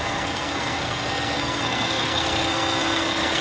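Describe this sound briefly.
Diesel engine of Isumi Railway railcar 352 idling, a steady hum with a high whine over it.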